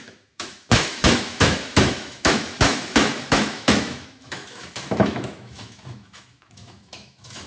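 Hammer banging on the thin sheet-metal shell of an electric baseboard heater to knock the pinched casing open: about ten sharp metallic blows, roughly three a second, each ringing briefly. A few lighter knocks and rattles follow near the end as the loosened shell is moved.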